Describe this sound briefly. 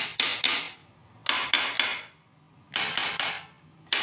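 Hammer striking the metal alternator end of a GX390-powered generator during disassembly.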